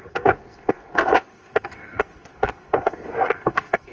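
A rapid, irregular series of sharp knocks and clicks, about fifteen in all.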